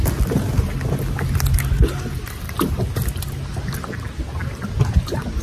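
Low, steady rumble of wind and water around a small fishing boat. Scattered small clicks come through as a just-landed crappie is handled on the line, with one sharper knock about one and a half seconds in.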